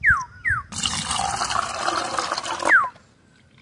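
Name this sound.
pouring water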